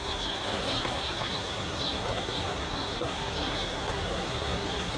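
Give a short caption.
A small bird chirping over and over in short high notes, against a steady rushing background noise.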